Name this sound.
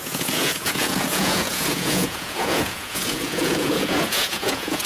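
boiling water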